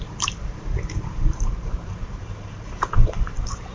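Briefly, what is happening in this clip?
Close-miked chewing and wet mouth smacks of a person eating vegetable fried rice by hand, with scattered small clicks.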